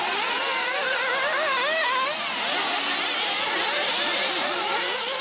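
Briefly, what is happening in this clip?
Several nitro RC buggies' small two-stroke glow engines running together, each whining up and down in pitch as the cars accelerate and brake around the track.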